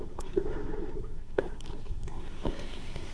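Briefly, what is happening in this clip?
A person drinking from a plastic cup, with wet gulping and swallowing sounds and small mouth clicks picked up close by a clip-on microphone.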